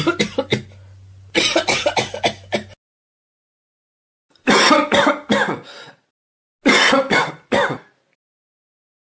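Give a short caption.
A person coughing in short fits of two to four coughs each. There are about nine fits.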